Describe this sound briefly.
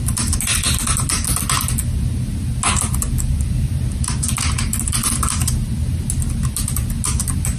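Bluetooth keyboard keys being typed in several quick bursts of clicks with short pauses between them, over a steady low hum.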